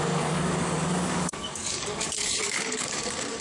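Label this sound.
spray can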